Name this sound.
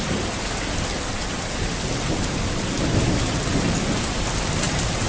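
rain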